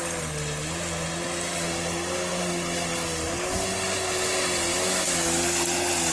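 Yamaha 800 jet ski engine running at speed out on the water: a steady drone that wavers slightly in pitch.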